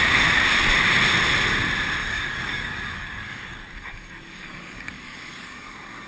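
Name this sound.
water ski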